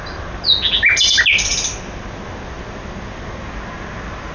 Kiefholzstraße / Mergenthalerring, Berlin - late Nightingale
on my way home I've heard this late Nightingale. The singers in June usually are lone males who couldn't manage to mate.
(SD702, AT BP4025)
Berlin, Germany, June 2019